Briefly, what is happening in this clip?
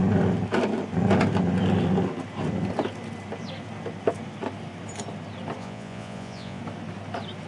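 Flat-coated retriever puppies playing and scuffling on paving stones, with many short taps and clicks.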